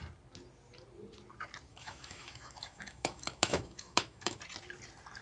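A raccoon chewing dry kibble pellets. The first half is faint, then a string of sharp, irregular crunches follows about two and a half seconds in.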